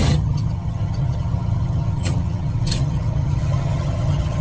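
Steady low rumble of a running vehicle, heard from inside the cab, with a few brief rustles and knocks of the phone being handled, at the start and twice near the middle.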